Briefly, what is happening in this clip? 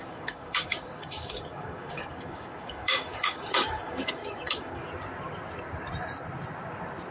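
Metal spoon and fork clinking and scraping on a ceramic plate while eating: scattered sharp clicks.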